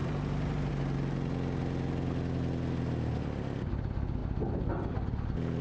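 Small pickup truck's engine running steadily at low speed as the truck pulls up, then idling.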